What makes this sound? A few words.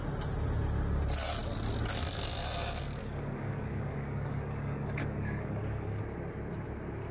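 boat engine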